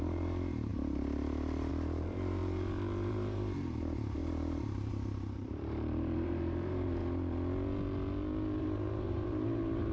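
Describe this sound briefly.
Suzuki DR-Z400S single-cylinder four-stroke dual-sport motorcycle engine running while riding, its pitch rising and falling with the throttle.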